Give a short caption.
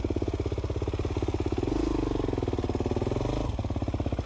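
Dirt bike engine heard up close from the rider's own bike, running at low speed with the revs rising and falling again and again as the throttle is worked.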